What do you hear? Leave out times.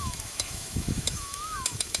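A spoon stirring food in a frying pan.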